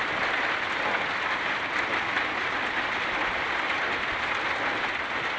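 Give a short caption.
Heavy hail, stones about 1.5 to 2.5 cm across, falling with rain.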